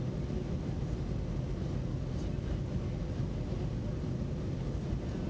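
Steady jet engine and airflow noise inside an airliner's cabin as the plane descends on approach for landing.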